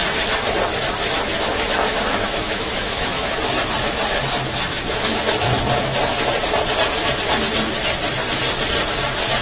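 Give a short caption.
Omega shaving brush face-lathering soap on a stubbled cheek: faint, steady rubbing and swishing of the bristles through the lather.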